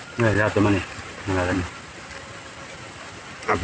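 A man humming "mm" with his mouth full as he savours food: two short hums in the first two seconds and another near the end, over a steady high-pitched hiss.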